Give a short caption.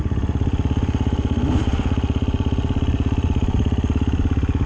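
Dirt bike engine running under hard enduro riding, revving up and down in repeated throttle blips.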